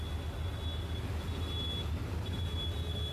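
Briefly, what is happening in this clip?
Truck's diesel engine and tyres droning steadily at cruising speed, heard from inside the cab.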